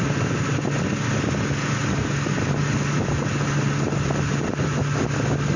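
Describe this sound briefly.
Outboard motor of a small aluminium boat running steadily at cruising speed, a constant drone with wind noise on the microphone.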